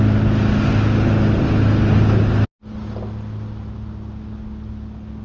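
Catamaran's engine droning steadily while motoring, heard inside the cabin. About three seconds in the sound cuts off abruptly, and a much quieter steady engine hum follows.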